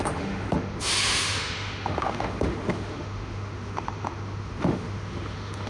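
An automatic box labeling machine running with a low steady hum, and a series of sharp clicks and knocks from cardboard boxes being handled and bumping together on its conveyor. A brief hiss comes about a second in.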